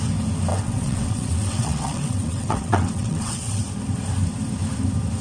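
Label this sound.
stirring pot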